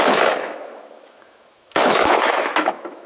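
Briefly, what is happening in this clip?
Ruger Mini-14 semi-automatic rifle fired repeatedly.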